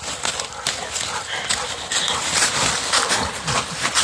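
Two Rottweilers play-wrestling in dry leaf litter: dead leaves and twigs crackling and rustling under their paws. Low play growls come from the dogs, mostly in the second half.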